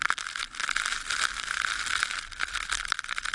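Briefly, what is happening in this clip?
Skis sliding over fresh snow while skiing downhill, a steady rushing noise mixed with wind on an action camera's microphone. The low rumble of the wind swells briefly a couple of times.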